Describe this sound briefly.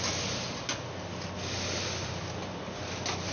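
Hand tools working on a hybrid battery pack's metal casing and brackets: scattered metal clicks and taps.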